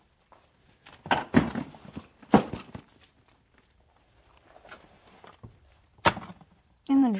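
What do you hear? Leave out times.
Footsteps on gravel and scattered knocks and clatter of tools being moved about.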